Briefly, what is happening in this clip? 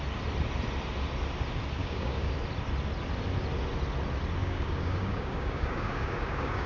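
Airbus A330 twin-jet climbing out in a banking turn, its Rolls-Royce Trent 700 engines giving a steady broad roar.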